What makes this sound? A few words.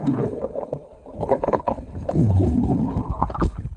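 water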